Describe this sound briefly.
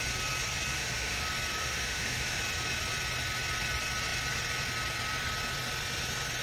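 Hand-held hair dryer blowing steadily while drying a whippet's coat after a bath.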